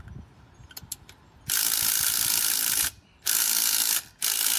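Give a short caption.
Handheld cordless power tool with a socket running lug nuts onto a golf cart's aluminum wheel.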